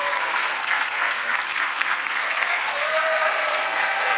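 Studio audience applauding steadily, with a few voices calling out over the clapping.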